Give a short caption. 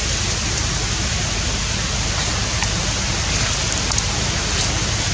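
Steady outdoor background hiss over a low rumble.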